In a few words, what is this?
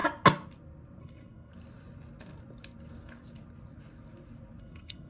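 cough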